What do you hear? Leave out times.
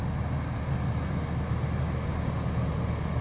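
Versatile 500 DT tracked tractor's diesel engine working steadily under load as it pulls a cultivator, growing gradually louder as it approaches.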